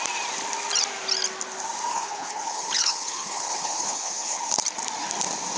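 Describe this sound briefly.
Sped-up recording of a bicycle ride: wind and road noise run together into a steady hiss, dotted with short high squeaks and chirps.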